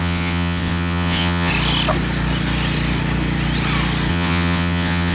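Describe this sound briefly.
Electric 4x4 short-course RC trucks racing at a distance: many brief motor whines rising and falling with throttle, over a steady low hum.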